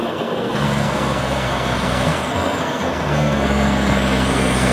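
Heavy livestock truck's diesel engine running steadily at low speed, with a faint high whine that dips and then rises again midway.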